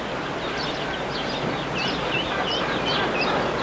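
Small birds chirping: many short, quick, falling chirps, several a second, over a steady outdoor hiss.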